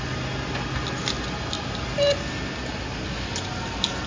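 Store ambience: a steady low hum with scattered light clicks and handling noise, and one brief short tone about two seconds in.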